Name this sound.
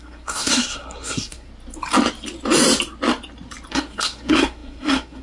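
eating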